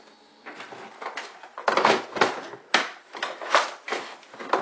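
Vacuum-sealed bags of cartridges and other items being handled and packed into a plastic MTM ammo can: plastic crinkling, rattling and a run of sharp knocks against the can, loudest from about two seconds in.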